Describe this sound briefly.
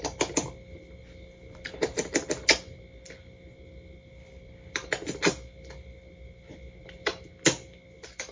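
Repeated smacking kisses on a baby's feet.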